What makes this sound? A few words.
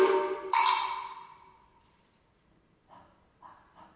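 wooden clapper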